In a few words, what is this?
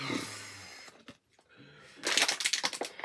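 groan and plastic bottle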